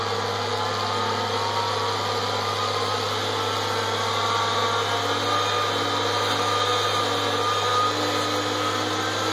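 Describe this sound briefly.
Tractor-driven forage mill grinding dry corn stalks (stover). It makes a steady, loud machine drone whose pitch dips and recovers a few times as the stalks are fed in.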